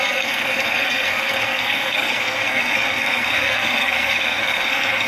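Replica Searl effect generator running: its magnetic rollers circle the stacked ring with a loud, steady mechanical noise.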